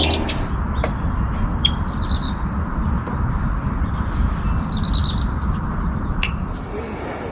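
Marsh songbirds calling: a louder call at the very start, then two short, rapid, high trills about one and a half and four and a half seconds in. A steady low rumble runs underneath, and two sharp ticks come about a half and six seconds in.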